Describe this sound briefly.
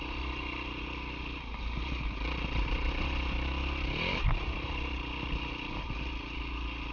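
Dirt bike engine running and revving up and down while being ridden over rough ground.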